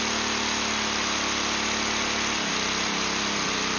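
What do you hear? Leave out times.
A 212cc single-cylinder four-stroke engine on a small quad runs hard through a torque converter during a burnout, spinning the rear tire on asphalt. The engine note dips briefly and climbs back several times.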